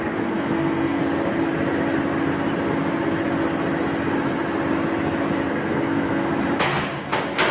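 Automatic transfer switch cabinet with a steady electrical hum and a held droning tone, broken about six and a half seconds in by two loud clacks half a second apart: the switch transferring back to normal supply.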